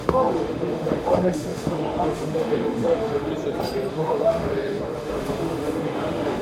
Quartier du Biéreau, Ottignies-Louvain-la-Neuve, Belgique - Pause between two courses
A pause between two courses in the big auditoire called Croix du Sud.
11 March 2016, 14:55